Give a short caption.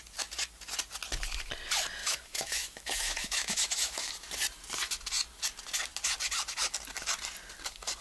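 Ink blending tool rubbed in many quick, scratchy strokes along the edges of paper postcards, inking the edges to make them look aged.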